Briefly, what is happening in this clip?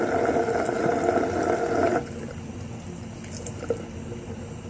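Bathroom sink faucet running.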